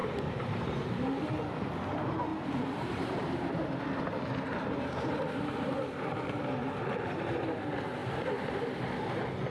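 Several racing jet skis running at high revs, their engine whine wavering up and down in pitch as the riders throttle through the buoy turns, over the hiss of water spray.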